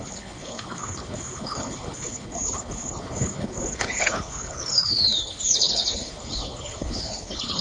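Birds calling: a descending whistled note about four and a half seconds in, a quick trill just after it, and more short chirps near the end. A faint high note repeats about twice a second through the first half.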